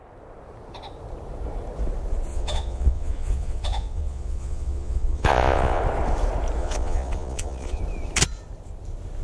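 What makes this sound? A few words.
shotgun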